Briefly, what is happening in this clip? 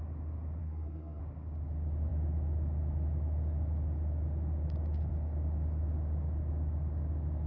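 Cabin noise of a Boeing 737-800 in cruise.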